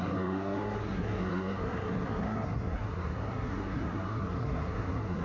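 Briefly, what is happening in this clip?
KTM EXC 150 two-stroke enduro engine running under way on a gravel track, its revs rising and falling again and again as the rider works the throttle and gears.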